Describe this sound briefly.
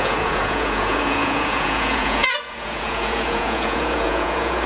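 Steady street traffic noise with vehicle horns sounding.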